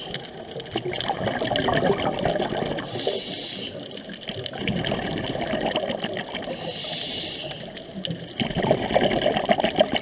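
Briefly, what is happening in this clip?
Scuba diver breathing underwater through a regulator.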